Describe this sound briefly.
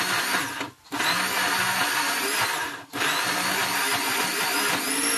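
Electric countertop blender chopping ginger pieces in water.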